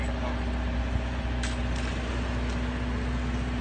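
Parked ice cream truck running at idle, a steady low hum with a constant drone.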